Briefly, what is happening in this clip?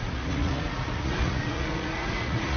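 Sports car engine running while driving.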